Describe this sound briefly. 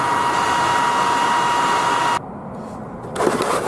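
xTool D1 Pro 20W diode laser engraver running.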